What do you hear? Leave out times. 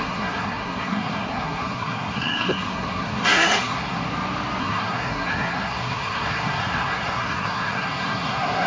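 Small diesel locomotive on a narrow-gauge sugar cane tramway running at low speed.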